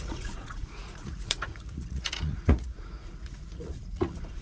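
Scattered clicks and knocks of a conventional fishing reel and rod being handled on a boat, the sharpest about two and a half seconds in, over a steady low rumble.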